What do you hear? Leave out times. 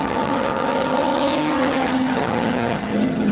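Rear-wheel-drive rally cars at full throttle, engines revving hard, the pitch climbing and dropping again and again through gear changes and lifts.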